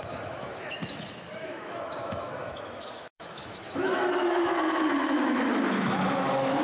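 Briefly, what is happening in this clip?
In-arena basketball game sound: a basketball bouncing on the court amid crowd noise in a large, echoing hall.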